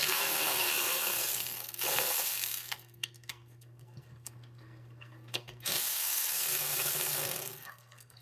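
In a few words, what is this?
air ratchet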